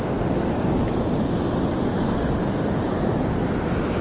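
Waves breaking on a beach mixed with wind blowing across the microphone: a steady noise with no distinct events.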